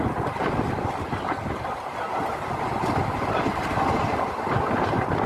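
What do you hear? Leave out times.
Passenger train running at speed, heard from a coach window: steady rolling wheel-and-rail noise with clickety-clack over the rail joints.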